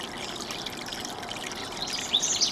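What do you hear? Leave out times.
Water from a tiered garden fountain trickling and splashing steadily over the tier edges into the basins.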